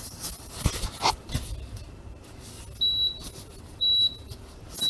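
AMC Audiotherm on the pot lid beeping: short, high, steady beeps about once a second, starting about three seconds in, the signal that the set cooking time is up. Before them, a few soft rustles and clicks.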